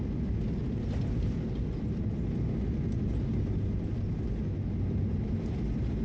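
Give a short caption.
Loud steady low rumble in the cabin of a jet airliner rolling out on the runway after touchdown, its ground spoilers raised: engine noise and the wheels running on the tarmac.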